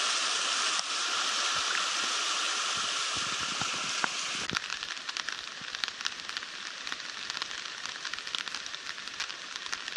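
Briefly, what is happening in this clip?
Floodwater rushing and churning through a swollen creek, a steady rush of whitewater around tree trunks.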